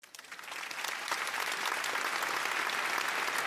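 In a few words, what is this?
applause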